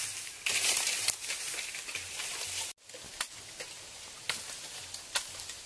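Dry bamboo leaves and brush rustling and crackling with scattered light snaps as a long felled bamboo pole is handled and dragged through the thicket. It cuts out abruptly about two and a half seconds in, then resumes more faintly.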